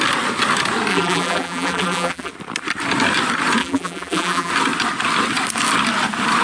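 Hand ice auger being turned to drill a hole through ice, its blades scraping and crunching steadily, with brief pauses about two and four seconds in.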